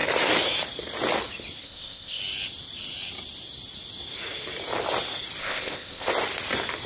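Insects keeping up a steady, high-pitched trill, with footsteps brushing through grass and weeds a few times, loudest near the start and near the end.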